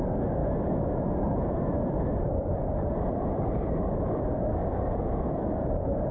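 Wind buffeting the microphone of a camera on a moving bicycle: a steady, low rushing noise.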